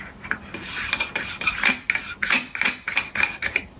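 Metal threads rasping and clicking as a Sony camera adapter is screwed by hand onto a William Optics ZenithStar 61 II telescope, with a run of sharp clicks that are loudest about one and a half to two and a half seconds in.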